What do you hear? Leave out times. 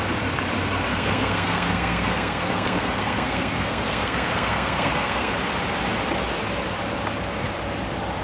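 Multi-section M62-family diesel locomotive, with two-stroke V12 diesels, running as it moves slowly past, a steady engine rumble.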